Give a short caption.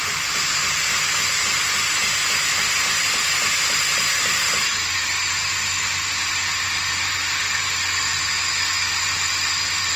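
Belt sander running with an axe's edge held against the abrasive belt: a steady grinding hiss of steel on the belt over the motor's low hum, sharpening the axe without risk of overheating.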